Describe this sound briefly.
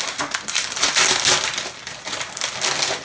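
Thin clear plastic sleeve crinkling as printed instruction pamphlets are handled and pulled out of it, irregular.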